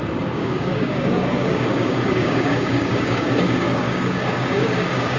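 Car engine running at a low, steady idle.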